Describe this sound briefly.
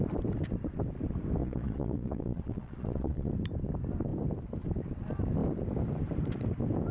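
Wind blowing across the camera microphone: a loud, gusty low rumble that buffets unevenly throughout.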